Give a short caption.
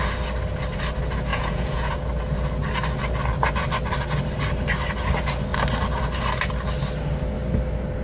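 Paper stickers and planner pages being handled: irregular rustling and scratching of paper, with scattered sharp taps as stickers are peeled off their sheet and pressed onto the page, over a steady low hum.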